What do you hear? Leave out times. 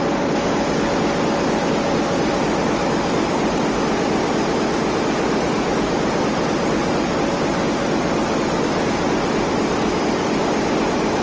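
Ship's engine room machinery running: a loud, steady, even noise with a faint steady hum in it.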